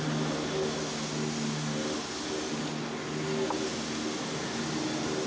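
Steady machine hum with a hiss underneath, a few low tones coming and going every second or so.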